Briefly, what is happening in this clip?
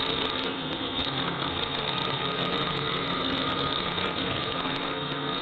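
Quadcopter's electric motors and propellers humming steadily, heard up close through the onboard camera's microphone.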